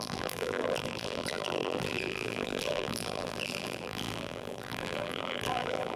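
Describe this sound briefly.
Volleyball bounced on a sports-hall floor, several sharp thuds with some reverberation, among voices in the hall.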